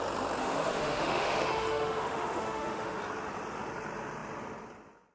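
Steady low rumble with a hiss over it, swelling a little and then fading out to silence about four and a half seconds in.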